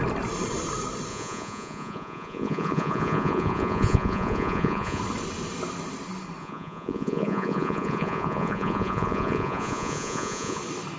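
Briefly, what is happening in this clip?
A scuba diver breathing through a regulator underwater: each inhale is a hiss through the demand valve and each exhale a gurgling, rumbling rush of bubbles.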